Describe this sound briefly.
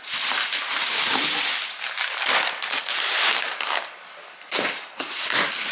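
Plastic-wrapped diaper packs and a cardboard box being handled and unpacked.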